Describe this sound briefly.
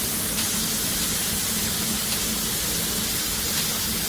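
Plantain slices sizzling in oil on a hot Blackstone flat-top griddle.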